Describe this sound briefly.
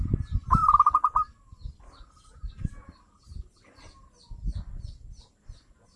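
Zebra dove (perkutut) cooing.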